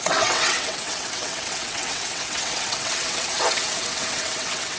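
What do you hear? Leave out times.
Tomato paste sizzling as it fries in oil in a frying pan, stirred with a metal spoon that scrapes and taps against the pan.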